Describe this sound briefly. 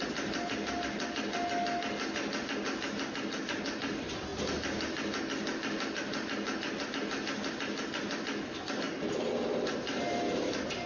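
CNC wire-bending machine clattering with rapid, even clicks as its bending head swings round and bends steel wire.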